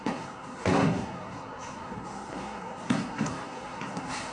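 Gloved strikes landing on the guards during kickboxing sparring: several sharp smacks, the loudest about a second in, with a short echo after it.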